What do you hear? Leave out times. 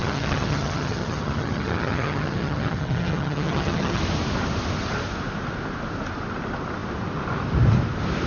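Storm sound.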